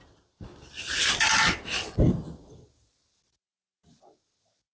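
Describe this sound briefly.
Small hand plane taking thin shavings off a soft red cedar soundboard in quick repeated strokes.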